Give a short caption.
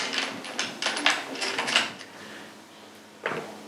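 Irregular metallic clinks and knocks of a spanner working on a motorcycle's rear axle.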